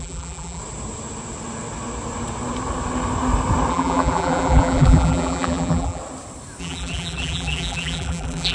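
Rad Power electric fat-tire bike passing on a concrete path: a hum and tyre noise build, peak about four and a half seconds in, then fade. After a sudden change, birds chirp in two quick runs of short falling notes.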